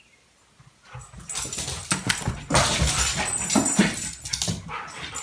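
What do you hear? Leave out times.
Excited pet dogs, a German Shorthaired Pointer and a Bichon Frise, whimpering and moving about.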